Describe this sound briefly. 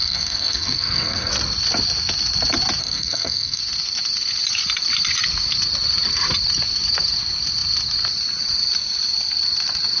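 Pacific saury sizzling on a grill net over a wood campfire, with small crackles and pops.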